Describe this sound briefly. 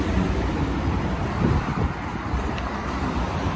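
Road traffic noise: a car running close by, with a steady low rumble.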